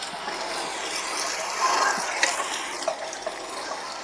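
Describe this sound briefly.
Street ambience: a steady hiss of traffic with a few scattered light clicks and knocks.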